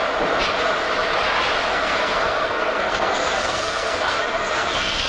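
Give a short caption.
Food-packaging machinery running with a steady mechanical hum and two constant tones, with a few short clicks and hisses now and then.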